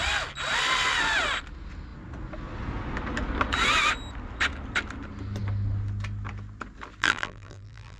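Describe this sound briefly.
Cordless drill-driver running in several short whirring bursts on a two-stroke brush cutter's carburetor mounting screws.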